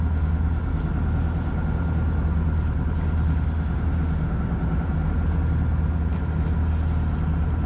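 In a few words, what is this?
boat engine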